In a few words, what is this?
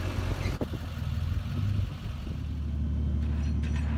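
truck engine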